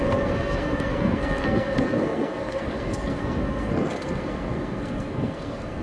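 Boeing 777-300 jet engines running at low power, a steady whine over a low rumble that slowly fades.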